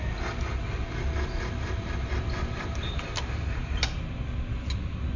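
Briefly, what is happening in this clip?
Electric motor of a valve-seat cutting machine running with a steady hum over a low rumble.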